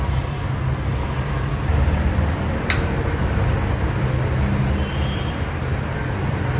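Steady low background rumble with a single sharp click about three seconds in.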